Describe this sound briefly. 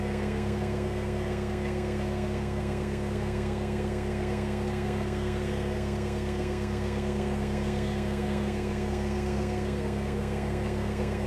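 Narrowboat's diesel engine running steadily at low revs, a constant low hum as the boat cruises slowly.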